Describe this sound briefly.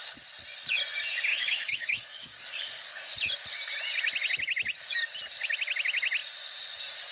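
Tropical rainforest chorus: many birds calling.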